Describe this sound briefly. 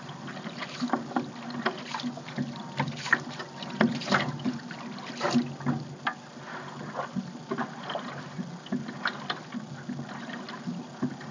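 A hand paddle dipping and pulling through sea water, with many small irregular splashes and drips and water lapping along a small paddle craft.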